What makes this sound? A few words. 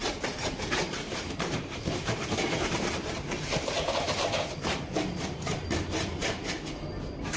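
brush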